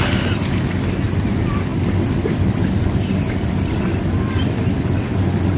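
Outdoor background noise: a steady low rumble, with a faint brief higher sound just after the start.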